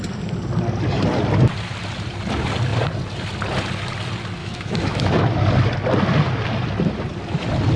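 Wind buffeting the microphone in gusts over the wash of choppy sea around a small boat.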